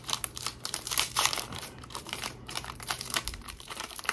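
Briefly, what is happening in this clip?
Pocky snack wrapper crinkling and tearing as it is pulled open by hand, a dense run of crackles with small pauses.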